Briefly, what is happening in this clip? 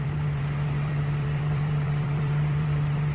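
Outboard motor of a small launch running steadily at low speed.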